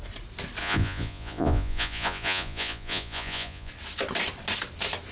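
A small deck of rune oracle cards being shuffled by hand: a run of light, irregular card clicks and flicks, with a soft knock about one and a half seconds in.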